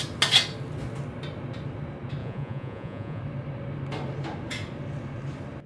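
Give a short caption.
Metal ladle scraping and knocking against a wok and a stainless steel hotel pan as thick sauce is poured and scraped out.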